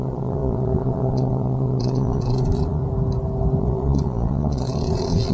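A motor hums steadily throughout. Over it, twice, comes a short high buzzing of ticks: the spinning reel's drag giving line as a hooked fish, which the angler takes for a stingray, pulls against the bent rod.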